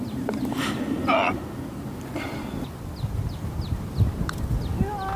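Birds chirping in short, thin, falling notes, repeated again and again, over a low outdoor background. A single light tap of a putter striking a golf ball.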